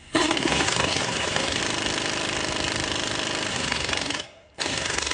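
Impact wrench hammering in one long burst of about four seconds, then a second short burst near the end. It is spinning a stud installer tool to pull a new wheel stud through the wheel hub until it seats.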